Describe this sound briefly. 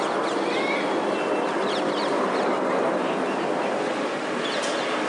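Steady outdoor background noise with small birds chirping briefly several times over it.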